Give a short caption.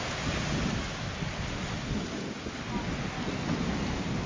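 Jet engine noise of a Boeing 787 Dreamliner on final approach to land: a steady rushing roar with low, rumbling swells.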